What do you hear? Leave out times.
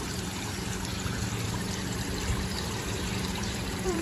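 Water from a garden hose spraying out of an inflatable pool's sprinkler spout and falling into the pool water: a steady splashing trickle.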